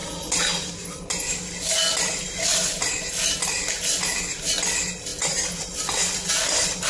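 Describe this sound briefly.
Metal spoon scraping and clinking against a steel bowl and a stainless-steel mixer-grinder jar as roasted whole spices are scooped in, the seeds rattling into the jar.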